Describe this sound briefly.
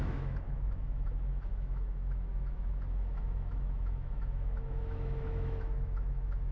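Semi-truck diesel engine running steadily, heard from inside the cab.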